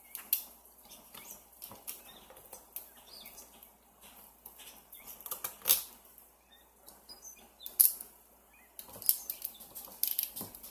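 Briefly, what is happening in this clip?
Frozen ice handled close to the microphone: scattered clicks, crackles and scrapes.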